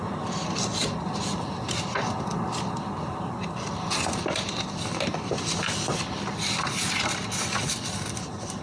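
Sketchpad paper being handled and rubbed, with pencil strokes scratching on the paper. Short scratchy sounds come and go, most of them about the middle.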